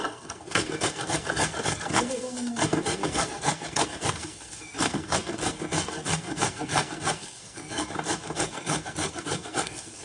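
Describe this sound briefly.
Raw carrot being grated on a stainless steel box grater: quick repeated scraping strokes, with a few short pauses.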